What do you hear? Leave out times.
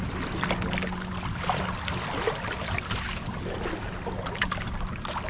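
Water rushing and splashing along the hull of a small sailing dinghy under way, with wind buffeting the microphone.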